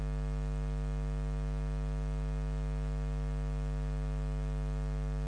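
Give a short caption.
Steady electrical mains hum from the microphone and sound system, a low buzz with a stack of steady overtones.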